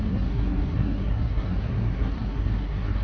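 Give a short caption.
Claas farm tractors driving past in a convoy, their diesel engines giving a steady low drone.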